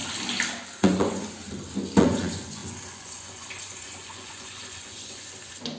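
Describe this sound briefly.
Kitchen tap running into a stainless steel sink over a plastic bowl of cut potatoes being rinsed by hand.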